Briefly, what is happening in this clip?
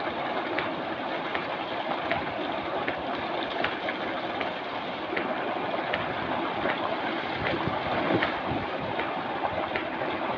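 Tubewell outlet pipe pouring a heavy, steady stream of water into a concrete tank, the water rushing and churning, with occasional small splashes from a bather moving in it.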